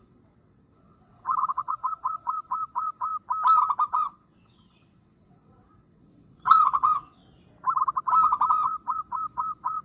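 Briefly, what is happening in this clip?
Zebra dove (perkutut) cooing.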